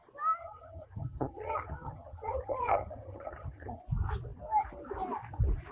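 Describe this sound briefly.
Voices of children and adults calling and chattering in short bursts, without clear words.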